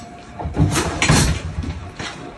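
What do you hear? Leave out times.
A few short knocks and scrapes as a metal bundt pan is handled, with quiet gaps between them.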